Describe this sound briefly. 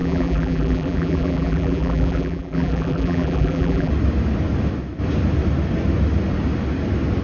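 Steady low roar of a gold-melting furnace.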